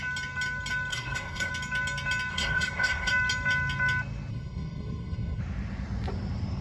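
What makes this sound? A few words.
crossing bell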